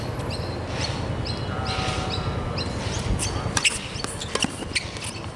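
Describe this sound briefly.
Tennis rally on an outdoor hard court.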